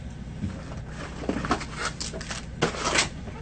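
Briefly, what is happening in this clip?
Trading-card box wrapping and a foil pack being torn and crinkled open, in several rustling bursts.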